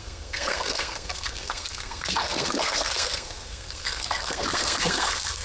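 A hooked fish thrashing and splashing at the water's surface, in three rough bouts of splashing.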